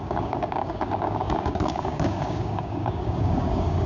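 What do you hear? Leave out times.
Aerial fireworks display.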